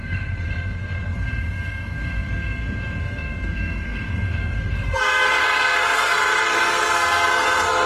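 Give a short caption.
Diesel locomotive rumbling low.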